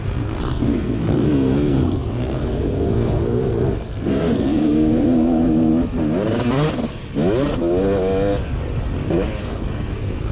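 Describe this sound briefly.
KTM 250 two-stroke motocross engine racing: revving hard and dropping off again and again as the bike accelerates, shifts and shuts off for corners and jumps, heard close up from on the bike.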